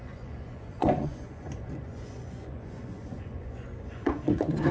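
Hand-work handling noise: a single sharp knock about a second in, then a quick run of knocks and rubbing near the end as a rubber coolant hose is worked into place around metal engine parts.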